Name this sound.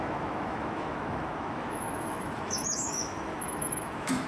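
elevator doors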